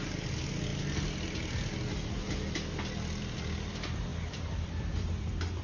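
Steady low motor rumble with a few light clicks.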